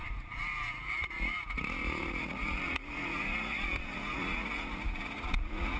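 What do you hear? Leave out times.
Motocross dirt bike's engine revving hard and backing off as it is raced around the track, its pitch climbing and dropping again and again, with wind rushing over the helmet camera's microphone.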